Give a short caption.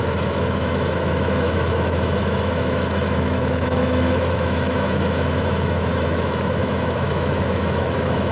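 Hydraulic excavator's diesel engine running steadily as it pulls down a house's masonry wall.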